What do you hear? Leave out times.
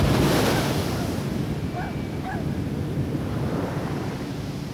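Small ocean waves washing up on a sandy beach.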